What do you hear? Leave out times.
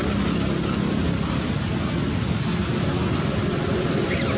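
Steady low outdoor background rumble.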